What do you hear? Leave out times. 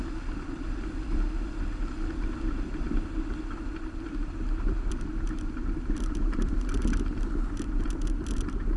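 Steady driving noise of a Subaru Baja on a gravel road, heard from a camera on its roof rack. A continuous low rumble and hum from the tyres, engine and wind, with scattered light ticks and rattles.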